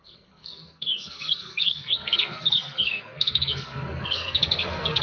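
A prinia (prenjak) singing a quick series of sharp chirps and short trills, starting about a second in. Toward the end a steady rushing noise builds up underneath.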